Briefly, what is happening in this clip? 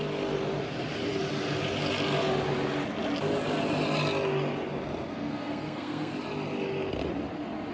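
Several V8 race utes running at low revs together as they roll onto the starting grid, a mixed engine rumble whose pitch wavers up and down with the throttle.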